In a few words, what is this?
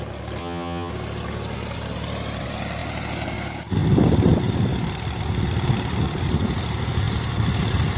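tractor engine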